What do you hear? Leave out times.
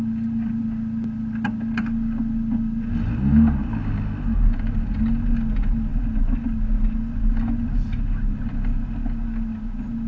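Dodge Neon's four-cylinder engine idling steadily, heard from inside the caged cabin.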